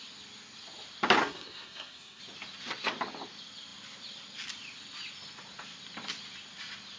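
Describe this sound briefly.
Irregular wooden knocks and clatter.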